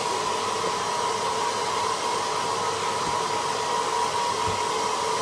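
Hair dryer running steadily on a constant setting: an even rush of blown air with a steady hum in it.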